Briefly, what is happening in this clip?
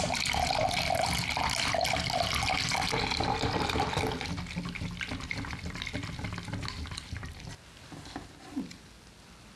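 Warm milk poured in a thin stream into a glass bowl of beaten eggs while a wire whisk stirs, the whisk's wires ticking rapidly against the glass.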